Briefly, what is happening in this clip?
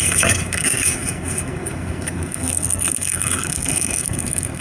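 Scissors snipping through graph paper in short, irregular cuts.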